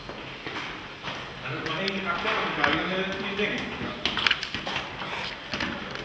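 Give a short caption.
Men's voices talking, unclear and overlapping, with scattered short taps and knocks.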